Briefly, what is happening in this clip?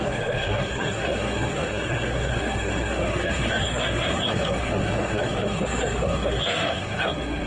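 Heavy diesel engine running steadily with a fast, even pulsing beat, typical of a dump truck or wheel loader at work.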